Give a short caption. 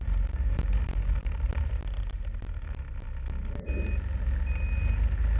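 Snowmobile engine running under way, a loud steady low rumble heaviest in the bass.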